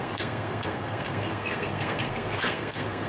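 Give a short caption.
Yoshikawa CY3000 baitfeeder spinning reel clicking as it is worked by hand.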